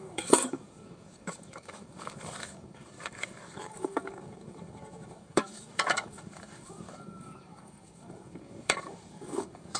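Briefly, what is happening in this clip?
Stainless steel plates clinking and scraping against one another as they are handled, with a few sharp clanks.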